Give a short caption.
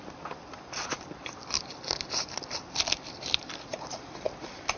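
Close-miked chewing and crunching of blue crab, the shell bitten and chewed along with the meat, with many irregular sharp cracks and a few louder crunches.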